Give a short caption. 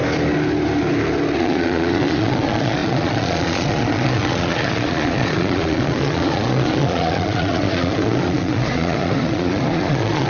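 A field of Sportsman modified race cars lapping a dirt oval, their engines blending into a steady, overlapping drone.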